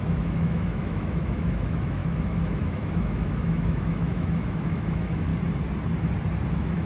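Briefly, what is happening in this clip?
Steady rumble and rush of a Boeing 777-300ER's GE90 jet engines and airflow, heard inside the cabin.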